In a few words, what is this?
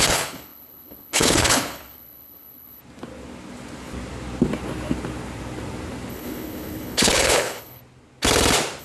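airsoft gun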